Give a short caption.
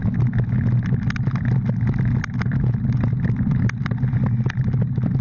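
A vehicle running steadily: a constant low engine and road drone that holds the same pitch throughout, with no revving or gear changes.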